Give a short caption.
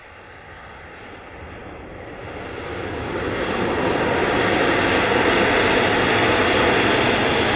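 Airliner flying low overhead.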